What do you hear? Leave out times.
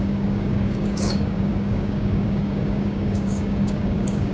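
A person eating spicy noodles and meat: short wet mouth clicks and chewing smacks over a steady low hum.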